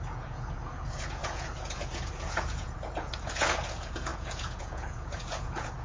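Crunchy tortilla chips (Doritos salsa flavour) being eaten: a run of short, sharp crackles and crunches starting about half a second in, over a steady low hum.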